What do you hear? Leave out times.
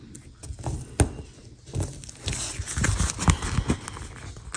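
Stickers being peeled from a sticker sheet and pressed onto paper planner pages: soft paper rustling with irregular light taps and clicks from fingertips and nails.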